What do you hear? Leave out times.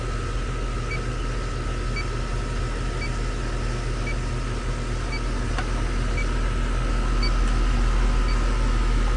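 Inficon D-Tek Stratus refrigerant leak detector ticking slowly and evenly, at its resting rate with no refrigerant detected.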